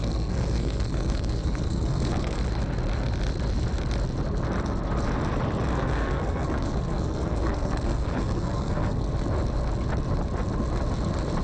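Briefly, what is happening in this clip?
Steady wind rush buffeting the microphone, with a low road rumble, from a camera on a moving bicycle.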